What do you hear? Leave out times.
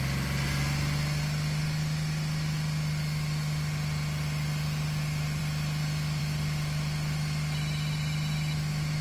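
Van engine running with the hood open: idling.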